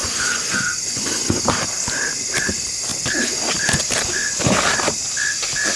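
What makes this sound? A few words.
cricket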